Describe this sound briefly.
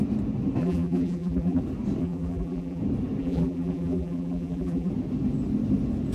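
A moving passenger train heard from inside the carriage: a steady low rumble of the wheels running on the rails, with occasional sharp clicks and knocks.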